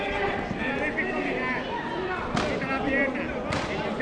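Voices echoing in a large sports hall. Two sharp smacks about a second apart come near the end.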